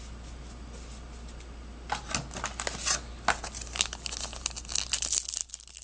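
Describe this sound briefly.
A pack of baseball trading cards being torn open.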